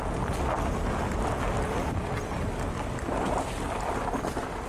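Wind rushing and buffeting against the microphone of a moving vehicle, over a steady low rumble of the vehicle running on the road.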